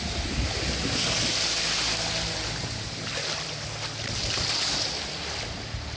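Small waves washing up the sand at the shoreline, swelling in a hiss about one and a half seconds in and again about four and a half seconds in, with wind rumbling on the microphone. A couple of brief sharp ticks come about four seconds in.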